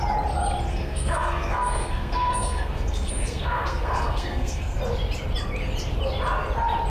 Ciampino, Italy - Side street, late morning
Sony PCM D100
Ciampino RM, Italy, 12 February 2018, 21:51